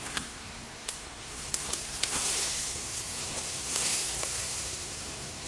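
Leaves and branches rustling, with scattered light snaps and clicks; the rustle swells in the middle.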